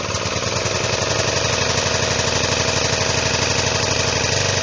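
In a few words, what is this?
generator engine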